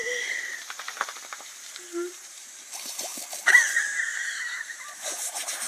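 Garden hose water jet hissing and splattering against a dog's mouth as it bites at the spray, loudest about three and a half seconds in. A few brief faint voice sounds near the start.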